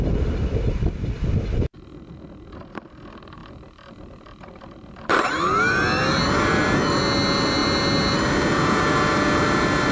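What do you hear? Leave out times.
Wind buffeting the microphone, with the electric glider's motor and propeller fading out after a hand launch.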